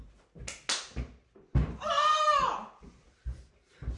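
A girl's wordless, high-pitched vocal cry, rising then falling and lasting under a second, about two seconds in. Two sharp hits come just before it and dull thumps follow.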